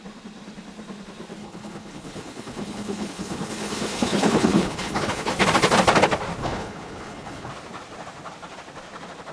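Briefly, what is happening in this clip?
Steam locomotive hauling a passenger train past.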